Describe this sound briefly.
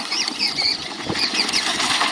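Peg Perego ride-on toy jeep driving on asphalt, its electric drive motors and gearboxes whining at full power.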